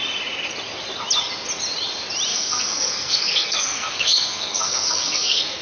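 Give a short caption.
Several birds chirping and calling, many short high chirps mixed with longer trilled notes, over faint outdoor background noise.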